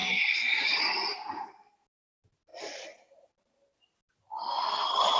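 A woman breathing deeply and audibly during a yoga flow. There are two long breaths of about two seconds each, with a short one between them.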